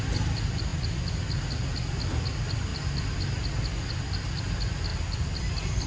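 Outdoor forest ambience: a steady low rumble with a faint, high, even ticking about four times a second.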